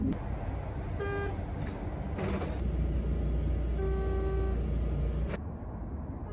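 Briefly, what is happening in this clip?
Buzzers of several Sotetsu 20000/21000-series trains, one after another.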